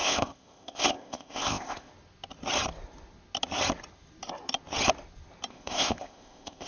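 Round chainsaw file in a file guide rasping across the cutting teeth of a chainsaw chain during hand sharpening. The file makes about ten strokes, roughly one a second, each a short scrape.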